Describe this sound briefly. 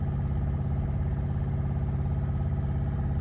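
Twin-turbo Ford F-100 pickup's engine running steadily under way, heard from inside the cab.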